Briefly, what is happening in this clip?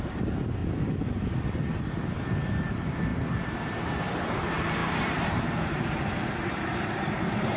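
Batik Air jet airliner's engines passing close by.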